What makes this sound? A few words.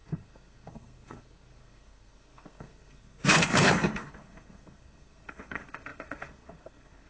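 mousetrap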